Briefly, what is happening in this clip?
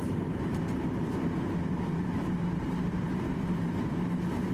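Cabin noise of a Boeing 737-800 taxiing at low thrust: a steady drone and low rumble from its CFM56-7B engines and rolling airframe.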